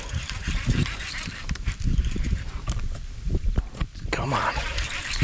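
Wind buffeting the microphone in an uneven low rumble, with irregular knocks and clicks from handling a baitcasting rod and reel during a fish fight. A brief voice sound comes about two-thirds of the way in.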